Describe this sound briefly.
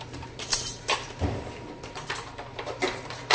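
Scattered light clicks, taps and rattles at uneven intervals: a foot switch cable and plug being handled and connected to a diathermy machine.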